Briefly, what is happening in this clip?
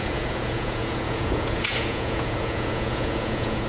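Steady hum of running machinery.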